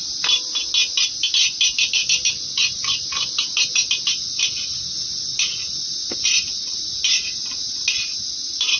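Metal tongs clicking and scraping against a hot pan as blackened green beans are scooped out, with irregular sharp clicks in quick runs. A steady hiss from the propane burner and the hot pan runs underneath.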